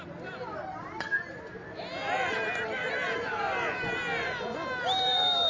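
A baseball bat cracks against the ball about a second in, a home-run hit. Spectators then shout and cheer, with one long high shout near the end.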